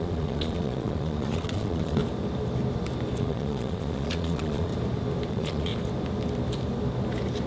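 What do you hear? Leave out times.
Glossy slime being pressed and stretched by hand, giving off scattered small sticky clicks and pops over a faint steady hum.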